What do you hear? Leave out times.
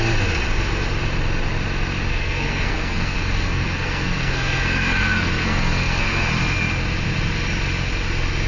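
Yamaha R6 600cc inline-four engine running at low, steady revs while filtering through slow traffic, its pitch drifting slightly up and down.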